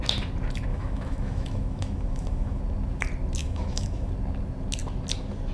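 Close-up chewing of a mouthful of soft cheese cake topped with salted egg and pork floss: wet mouth clicks and smacks at irregular intervals.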